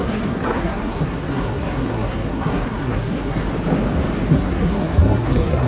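Church room noise with shuffling movement and soft footsteps on the floor, and a few soft low thumps in the second half.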